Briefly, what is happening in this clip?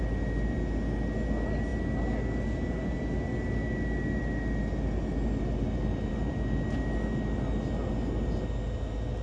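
Cabin noise inside an Airbus A321 airliner on its descent to land: a steady drone of jet engines and airflow.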